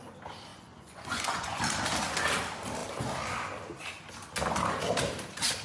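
Dogs grunting and vocalising as two of them play-wrestle on a tile floor, with a few sharp clicks through it.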